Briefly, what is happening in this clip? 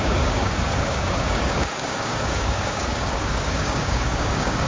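Heavy rain pouring down onto wet pavement, a dense steady hiss.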